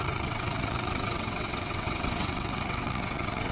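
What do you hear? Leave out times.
Sonalika DI 750 tractor's diesel engine running steadily under load as the tractor climbs a steep sand slope, its firing pulses even throughout.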